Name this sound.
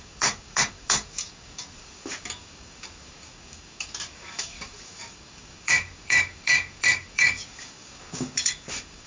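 hammer on anvil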